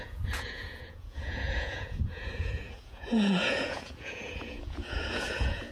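A hiker breathing hard, drawing breath in and out about once a second, with a short voiced breath or grunt about three and a half seconds in and a low rumble underneath.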